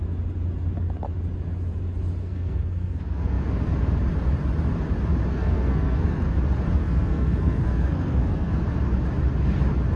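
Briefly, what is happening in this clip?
Cabin noise of a TGV Euroduplex running at high speed on a high-speed line.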